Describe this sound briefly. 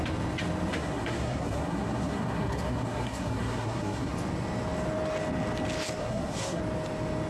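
Forklift running as it works a load: a steady mechanical hum with a faint held whine, and a few light clicks and rattles of metal.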